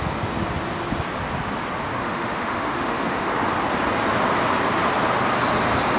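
Outdoor rush of road traffic with wind buffeting the microphone; the traffic noise swells in the second half.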